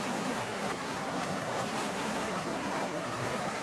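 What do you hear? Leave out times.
Ganga River in flood: fast, swollen floodwater rushing past in a steady, unbroken wash of noise.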